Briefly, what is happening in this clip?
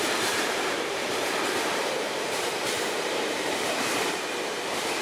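Freight train of container and swap-body wagons rolling past on the nearest track: a steady rumble of wheels on rail with scattered clicks over the rail joints.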